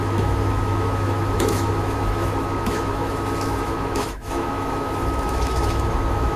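Electrolux induction cooktop running at its 1000 setting: a steady electrical hum with a high whine over it, which dips briefly about four seconds in. A ladle scrapes and taps lightly against the stainless steel pot as the curry broth is stirred.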